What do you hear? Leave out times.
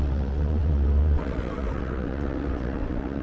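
Urban street ambience: a steady mix of traffic and city noise with faint steady hums.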